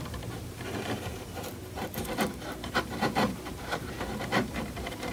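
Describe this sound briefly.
Chisel paring wood by hand, pushed without a mallet, to level the floor of a butt-hinge mortise. Faint, irregular scraping with small clicks as the blade lifts thin shavings, a few strokes louder than the rest.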